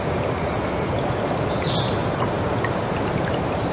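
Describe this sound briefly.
Shallow forest creek flowing with a steady rush of water.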